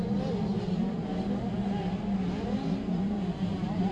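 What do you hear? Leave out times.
A steady low hum with wavering engine tones over it.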